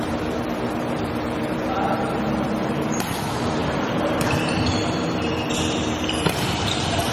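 Volleyball rally in a large indoor arena: sharp smacks of the ball being hit, the first about two and a half seconds in and several more after it, with players calling out over a steady hum of the hall.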